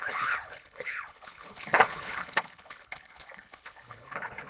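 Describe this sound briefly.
Pond water splashing and sloshing in irregular bursts as a plastic basket scoops netted live fish, which thrash at the surface. Several louder splashes stand out.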